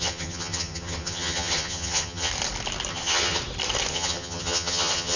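Thin clear plastic wrapper crinkling and rustling as it is pulled off a small plastic whistle keychain, in irregular crackles with a louder burst a little past the middle.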